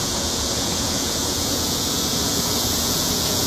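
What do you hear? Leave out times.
Outdoor evening ambience by a lake: a steady high-pitched chorus of insects over a low steady hum.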